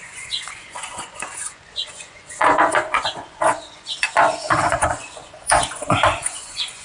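A metal wrench clinking and rattling against the crankcase bolts of a small OHV generator engine as a bolt is worked loose. The metal clatter comes in three short bursts: about two and a half, four and a half and six seconds in.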